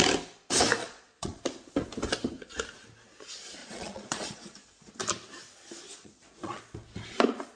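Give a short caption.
Cardboard packaging of a T3 hair dryer being handled on a wooden table: the moulded paper insert and box flaps rustling and sliding, with several knocks and thuds as the box is closed and set down.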